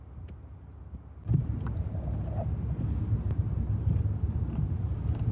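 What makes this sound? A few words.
wind noise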